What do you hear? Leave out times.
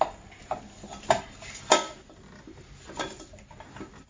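A snowmobile recoil starter housing being handled and set into position on the engine case, with scattered sharp clicks and knocks of hard parts touching.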